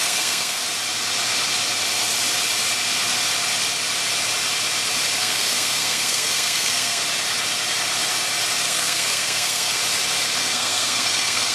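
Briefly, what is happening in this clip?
Belt grinder running, grinding a forged steel axe head on its abrasive belt: a steady whir and hiss, with a couple of brief dips in level.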